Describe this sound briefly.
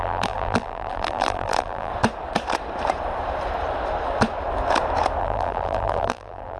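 Airsoft gunfire in a forest: irregular sharp snaps and cracks from spring-powered airsoft guns and their BBs striking, sometimes two or three in quick succession, over a steady low hum.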